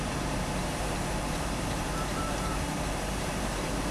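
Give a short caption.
Semi truck's diesel engine running steadily under a constant rush of road and wind noise.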